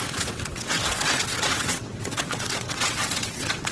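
Crinkling of a soft plastic baby-wipes packet as a wipe is handled, denser in the first two seconds and sparser after.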